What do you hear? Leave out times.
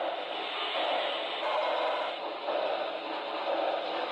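Sound system of a model Pennsylvania Railroad T1 duplex steam locomotive running slowly.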